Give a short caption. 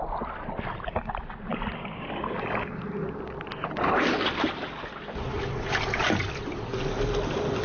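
Sounds of a boat on the open sea.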